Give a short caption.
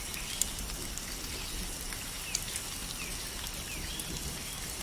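Steady rain, with many separate drops striking leaves close by over an even hiss.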